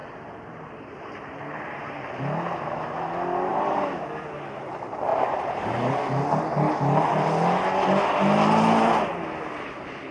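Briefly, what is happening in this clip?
Renault Clio rally car's engine revving hard and dropping back again and again, the pitch climbing with each burst of throttle and falling as the driver lifts off.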